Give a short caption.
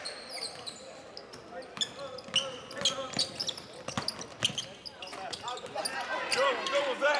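Basketball dribbled and bouncing on a hardwood gym floor in sharp repeated thuds, with indistinct voices of players and spectators calling out, all echoing in the large gym.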